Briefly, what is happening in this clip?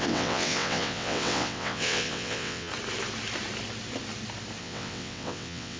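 Sacks of powdered mineral rustling and crinkling as it is scooped out with a small plastic bucket, in irregular bursts of grainy scraping.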